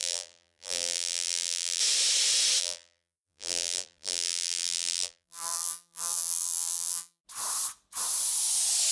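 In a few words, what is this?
spray can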